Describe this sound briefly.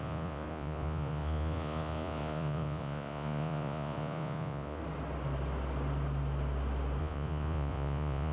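Hyundai HL740-7 wheel loader's diesel engine running, its pitch rising and falling as the machine drives and manoeuvres.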